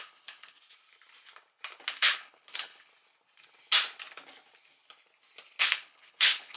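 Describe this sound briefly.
Plastic latches of an Acer laptop's screen bezel snapping loose one after another as a plastic card is worked along the gap, with sharp clicks and softer scraping of the card against the plastic between them.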